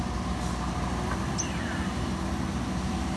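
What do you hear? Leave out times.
JCB 3DX backhoe loader's diesel engine running steadily under load while the backhoe bucket digs soil.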